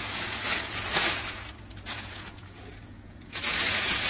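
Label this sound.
plastic bag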